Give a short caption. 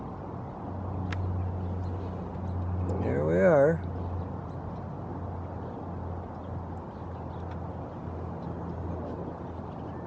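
Steady low rumble of distant road traffic.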